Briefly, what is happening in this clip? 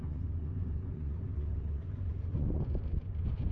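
Sailboat's inboard diesel engine running steadily.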